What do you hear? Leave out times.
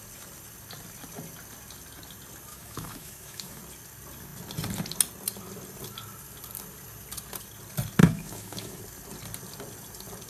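Tap water running into a plastic tub as whole raw shrimp are washed by hand, with sharp knocks now and then from handling the shrimp in the tub.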